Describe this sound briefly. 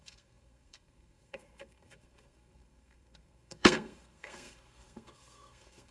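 Clicks and knocks of lock parts being handled.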